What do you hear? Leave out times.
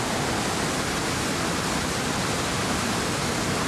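Loud, steady rushing of the flooded Wairua River's fast water, an even unbroken noise.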